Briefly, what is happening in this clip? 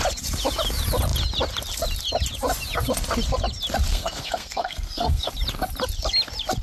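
Domestic hens clucking again and again.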